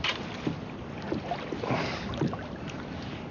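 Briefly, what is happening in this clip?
A hooked bluefish splashing at the surface close to a canoe.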